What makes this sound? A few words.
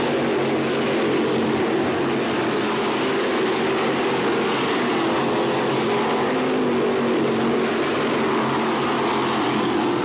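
race cars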